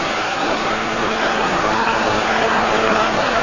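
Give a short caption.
Calm surf washing onto a beach: a steady, even hiss of small waves.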